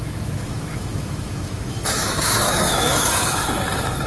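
Surgical suction aspirating in the open chest: a hiss that starts abruptly about two seconds in and continues, over the low hum of operating-room equipment.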